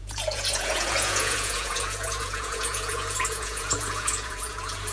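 Novec 1230 fire-suppression fluid poured into water held at 55 °C, boiling off on contact. It makes a steady fizzing hiss with many small crackles that starts about half a second in and stops abruptly just before the end.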